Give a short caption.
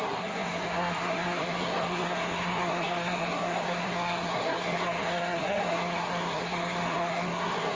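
A steady machine hum with a low drone that holds unchanged throughout.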